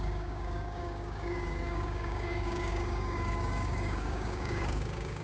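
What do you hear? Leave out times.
Farm tractor's diesel engine running steadily as it pulls a tine cultivator through the soil.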